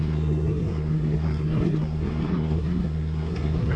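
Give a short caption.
A small boat's two-stroke outboard motor running steadily while trolling, a constant drone, with wind on the microphone and water slapping the hull.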